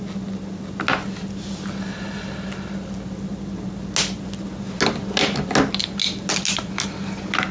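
Plastic markers clicking as they are capped, set down on a wooden table and picked up. There is a single click, then a sharp one near the middle, then a quick run of clicks in the second half, over a steady low hum.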